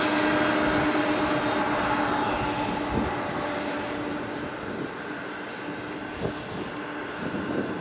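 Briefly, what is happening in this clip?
Jet airliner engines running, a steady loud rush with a constant hum through it, slowly fading away.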